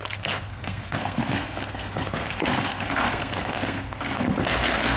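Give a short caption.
Corrugated cardboard packing being peeled and torn off a packed part by hand, crinkling and crackling in irregular bursts.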